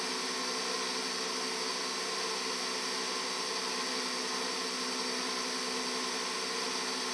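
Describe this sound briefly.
Sharp vertical milling machine running.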